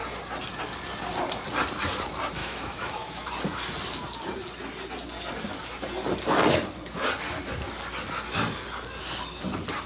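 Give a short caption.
An American Akita and a Newfoundland puppy play-fighting on carpet: scuffling with many scattered sharp clicks and knocks, and dog vocal sounds.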